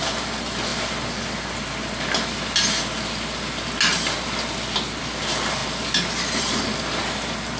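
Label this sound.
stirring in wok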